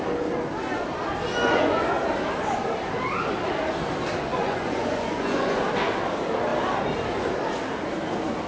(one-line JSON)
{"title": "National amusement park, Ulaanbaatar, Mongolei - food court 2", "date": "2013-06-01 15:30:00", "description": "another recording some seconds later", "latitude": "47.91", "longitude": "106.92", "altitude": "1292", "timezone": "Asia/Ulaanbaatar"}